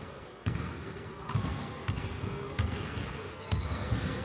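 Basketball bouncing on a court floor in irregular thumps, about one or two a second, with short high-pitched sneaker squeaks in between.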